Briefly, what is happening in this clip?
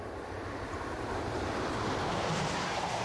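Amtrak passenger trains passing at speed on the electrified Northeast Corridor: a loud rush of wheels on rail and wind as a train goes by and fades away. Later a short train horn blast sounds and another train of passenger coaches rushes past close by.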